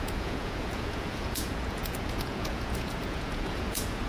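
Campfire crackling with small ticks and two sharp pops, about one and a half seconds in and near the end, over the steady rush of the river flowing past.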